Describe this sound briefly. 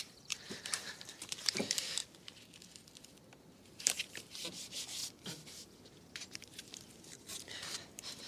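Hands pressing and smoothing adhesive flashing tape over plastic house wrap in the corners of a window opening: intermittent crinkling and rustling with scattered sharp crackles.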